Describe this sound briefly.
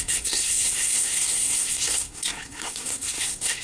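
Rusty steel head of an old sugar breaker (chipping hammer) being scrubbed by hand with a wet blue abrasive pad.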